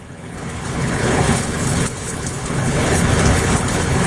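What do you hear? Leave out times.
Zucchini pancake batter sizzling in hot oil in a wok while a spatula presses and shapes it.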